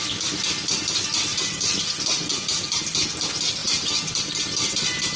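Onions frying in hot fat in a metal wok, sizzling, while chopsticks stir and click against the wok about five times a second.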